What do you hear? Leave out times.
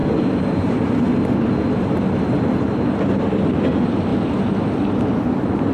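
Freight train rolling slowly away over the rails: a steady low rumble.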